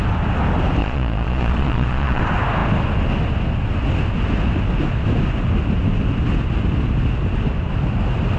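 Steady rumble of tyre and wind noise from a car driving along at moderate speed, with two brief swells, one about two and a half seconds in and one near the end.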